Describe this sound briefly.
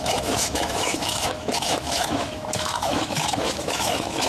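Freezer frost scraped up with gloved hands and bitten into. A loud, dense run of crisp crackling and scraping.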